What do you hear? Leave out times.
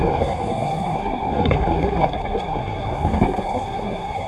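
Scuba diver breathing through a regulator, heard underwater.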